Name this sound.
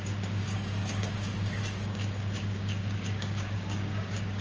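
monkey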